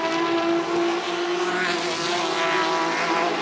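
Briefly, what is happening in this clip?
BMW 3.0 CSL Group 2 race cars' 3.2-litre straight-six engines revving hard on track, mixed with other historic touring cars.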